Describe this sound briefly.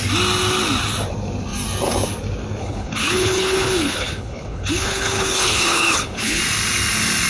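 Huina 1593 RC excavator's electric motors and gearboxes whirring in many short bursts, each starting and stopping and sometimes sliding down in pitch as the boom, arm and bucket move.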